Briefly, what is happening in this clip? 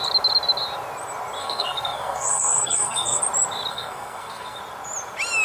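Wild birds calling.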